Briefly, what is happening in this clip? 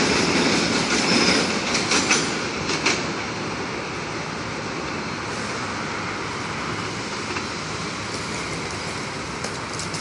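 MBTA Blue Line 700 Series subway train pulling away.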